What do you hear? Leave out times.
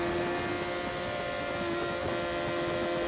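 Sport motorcycle engine heard from onboard at track speed.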